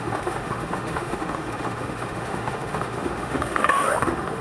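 Bingo ball blower running, its air rushing steadily while the balls clatter with many small irregular clicks; a louder rattle comes about four seconds in.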